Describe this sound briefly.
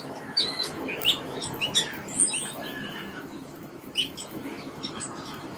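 Small songbirds chirping.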